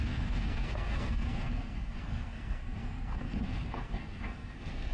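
Strong wind buffeting the microphone on the bow of a sailing catamaran, a steady low rumble, with the sea rushing past the hulls.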